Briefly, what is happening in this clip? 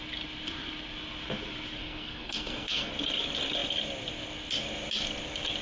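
PC water-cooling loop being primed: sharp clicks as the power supply is switched.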